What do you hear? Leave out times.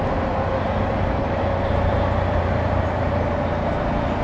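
Busy city road traffic heard from a moving bike: a steady rumble of engines and road noise.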